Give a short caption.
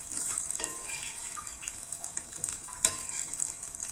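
Tiny dosas sizzling in oil on a tawa while a metal spatula scrapes and taps on the pan, flipping them one at a time. The frying hiss is steady under the spatula's clicks.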